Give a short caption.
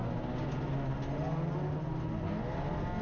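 Small rally car's engine at high revs, heard from inside the cabin on a gravel stage. The revs dip and climb again as the driver lifts and accelerates, with a few sharp ticks on top.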